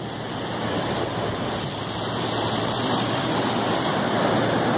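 Steady wash of Pacific surf breaking on the jetty's rocks, mixed with wind noise.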